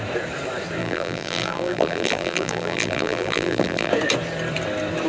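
Sailboat deck hardware on the mainsail outhaul line giving a handful of sharp, irregular clicks as the line is worked, over a steady rush of wind and water.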